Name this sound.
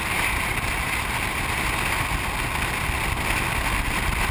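wind noise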